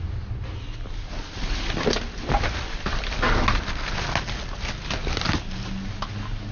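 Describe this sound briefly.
Discarded items being rummaged through and handled.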